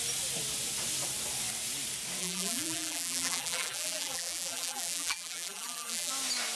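Kobe beef frying on a hot steel teppanyaki griddle: a steady sizzling hiss.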